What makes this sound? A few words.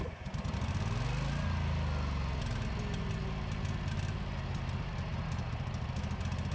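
skid steer engine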